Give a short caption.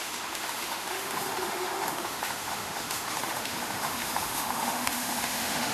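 Light rain falling on grass and leaves.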